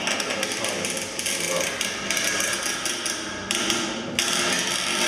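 Recording of ground cracking and splitting: a dense crackle of many sharp snaps and clicks. It jumps suddenly louder about four seconds in.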